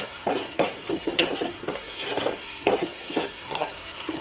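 Onion, green chillies and garlic paste sizzling in hot oil in a korai (wok), with a spatula stirring and scraping the pan in repeated strokes, about two or three a second.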